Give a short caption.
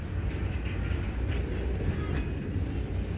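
Freight cars rolling past at close range: a steady, loud rumble of steel wheels on the rails.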